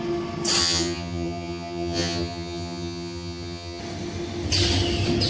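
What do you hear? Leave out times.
Static mixing machine with multiple dosing units running its automatic dosing cycle: a steady hum from its electric-motor hydraulic pump unit, broken by four short hisses, one of them tailing off with a falling hiss.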